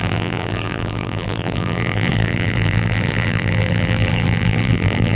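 Farmyard ambience of gamefowl chickens calling, with scattered short bird calls over a steady low hum.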